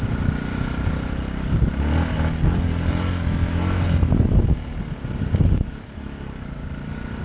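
Yamaha WR125 dirt bike's four-stroke single-cylinder engine running at low speed on a rough track, with a few knocks partway through; the engine goes quieter after about five seconds as the throttle eases off.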